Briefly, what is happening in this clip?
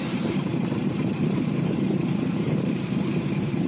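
Gillnet fishing boat's engine running steadily under a high hiss that steps louder and quieter a few times.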